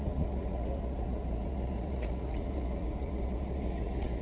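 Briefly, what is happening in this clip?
Fire engine's engine running steadily at the fireground, a continuous low hum, with a few faint clicks.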